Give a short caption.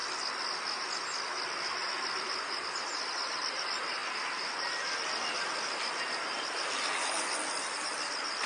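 Insects chirping in a steady, high-pitched pulsing trill over a soft, even background rush.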